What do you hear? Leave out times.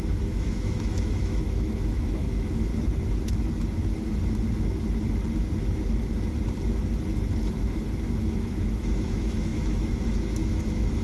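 Steady cabin noise inside a Boeing 737-800 taxiing after landing: a deep, even rumble from the CFM56 engines at taxi power and the airframe rolling over the taxiway, with faint steady hums above it.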